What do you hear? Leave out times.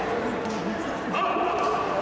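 People shouting and calling out in a large, echoing sports hall.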